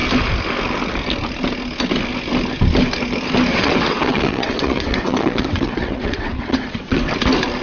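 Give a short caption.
Mountain bike being ridden over a rough trail: tyre and drivetrain rattle with a few sharp knocks from bumps, over a steady hum.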